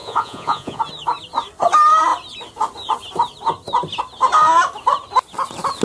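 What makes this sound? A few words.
hen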